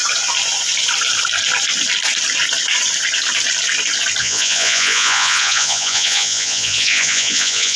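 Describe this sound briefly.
Mutton frying in oil and spices in a pan for kosha: a steady sizzle with fine crackles.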